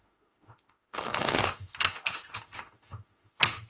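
Tarot deck being shuffled by hand: a rustling flutter of cards about a second in, then a few light clicks of card edges and another short rustle near the end.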